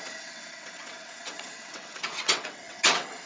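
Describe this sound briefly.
Long chopsticks clacking and scraping against a metal pan while chicken pieces are stirred with mayonnaise, over a steady hiss.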